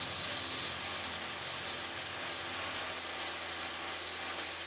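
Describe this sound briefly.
Homemade belt sander driven by a repurposed water-pump motor, running with a steel rod held against the abrasive belt: a steady hiss of sanding over the motor's hum.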